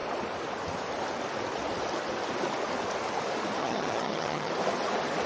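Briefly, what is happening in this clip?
Muddy floodwater rushing over the gravel bed of a wadi in spate: a steady rushing wash that grows slowly louder.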